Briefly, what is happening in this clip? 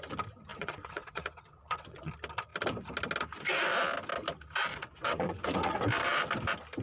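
Handline fishing gear being handled in a wooden boat: the plastic handline spool turned and line let out.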